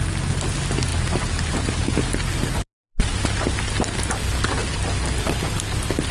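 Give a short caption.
Rain falling steadily: a continuous hiss with many separate drops ticking sharply on the surface.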